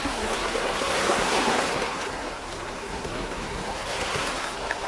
Ajia Rumeli, Crete, sea shore - waves splashing on a rocky sea shore of Libyan sea